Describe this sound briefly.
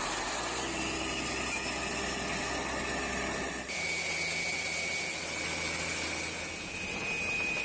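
Borewell drilling rig and its truck-mounted Excel XRV 1200 air compressor running: after a brief lull the machinery comes up to a loud, steady run.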